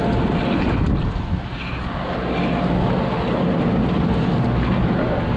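Sportfishing boat's engine running with a steady low rumble, mixed with wind buffeting the microphone; a louder gust about half a second in.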